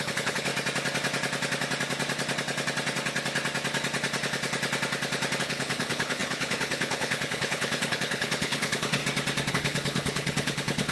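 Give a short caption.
Air-over-hydraulic pump driving a tube bender's hydraulic ram, running in a loud, rapid, even chatter as it slowly pushes the ram out on only about 40 PSI of air.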